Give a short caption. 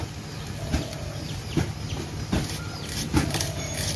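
Tomatoes being sliced on a bonti, a curved floor-mounted kitchen blade: soft, irregular cutting clicks. Faint short calls sound now and then behind them.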